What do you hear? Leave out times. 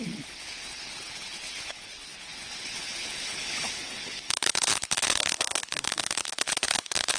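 Small ground fountain firework spraying sparks with a steady hiss.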